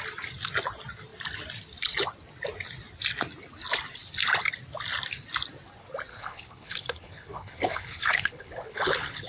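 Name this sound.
footsteps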